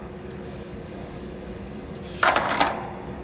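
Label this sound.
ring drop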